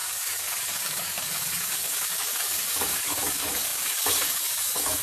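Onions, tomatoes and cashews in a hot pan sizzling and hissing steadily as a little water goes in, with a wooden spoon stirring through it.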